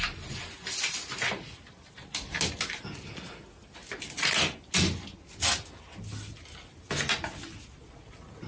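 Knocks and scrapes of a ceramic tile being handled and set in place by hand, with two sharp knocks about halfway through.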